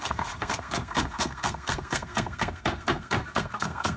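Chef's knife chopping an onion on a wooden cutting board: rapid, even knocks of the blade on the board, about five a second.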